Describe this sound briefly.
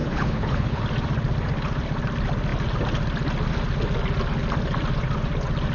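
Small aluminium boat's Yamaha outboard motor running steadily at low speed.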